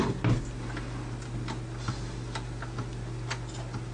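Push-button power switch on the front panel of a Radiotekhnika U-101 Stereo amplifier being pressed over and over to test it, after its mounting was moved closer to the key. There are two louder clacks in the first half-second, then a run of light, uneven clicks.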